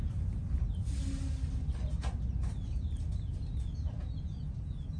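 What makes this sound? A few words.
birds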